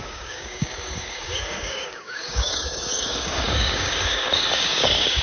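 Traxxas TRX-4 RC crawler on Traxx snow tracks driving down a snow pile. Its electric motor and tracks make a hissing noise in the snow that gets louder about halfway through, over low irregular bumps.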